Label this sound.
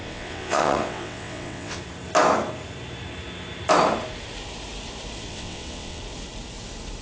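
hammer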